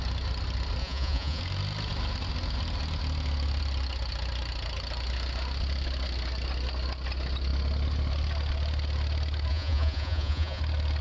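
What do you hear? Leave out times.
Engine of a small Oliver crawler tractor running as the crawler drives.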